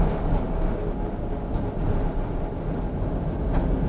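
Steady low rumble of a car on the move, road and engine noise heard from inside the cabin, with a thin steady high whine over it.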